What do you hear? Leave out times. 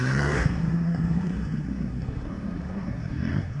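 Dirt bike engine ridden on a dirt trail, heard up close from the rider's helmet, revving up and down over and over as the throttle is worked, with sharp clatters mixed in.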